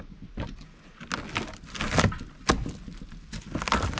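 Weathered wooden strips and old tarp being pried and torn off a log wall by hand: irregular sharp cracks and snaps, several a second at times, with scraping and tarp crinkling between them.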